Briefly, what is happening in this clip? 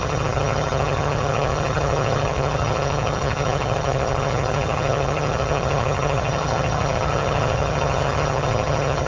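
Kohler 17 hp diesel engine on a Wood-Mizer LT15 sawmill running steadily at an even speed.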